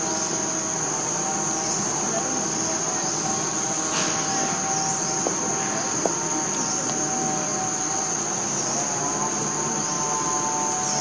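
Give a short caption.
Steady, high-pitched chorus of insects, crickets or cicadas, with fainter lower drones that slowly waver in pitch, and a few faint clicks.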